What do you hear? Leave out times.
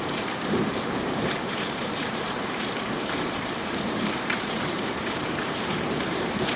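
Steady heavy rain falling on hard surfaces during a thunderstorm, with many close drop hits.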